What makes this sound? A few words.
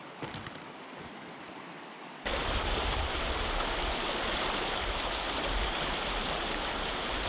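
river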